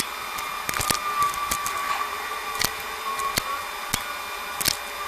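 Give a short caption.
About ten sharp, small clicks at uneven intervals, from tweezers and a soldering iron being handled and tapped against the workbench, over a faint steady hum.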